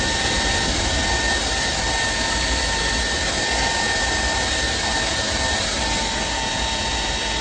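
Hand-held hair dryer running steadily, an even whirring hiss with a faint steady whine.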